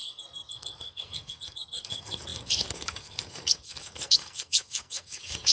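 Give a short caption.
Azulão (ultramarine grosbeak) calling: a fast run of short, high, repeated chip notes broken by louder down-slurred notes.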